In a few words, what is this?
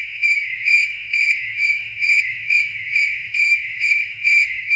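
cricket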